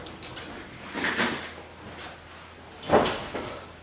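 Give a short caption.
A person moving about a bedroom and lying down on a bed: three brief scuffing, rustling sounds.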